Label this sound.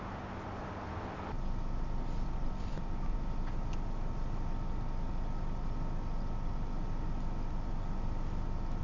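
vehicle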